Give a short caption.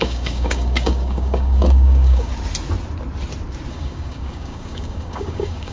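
Gloved hands handling a potted begonia during repotting.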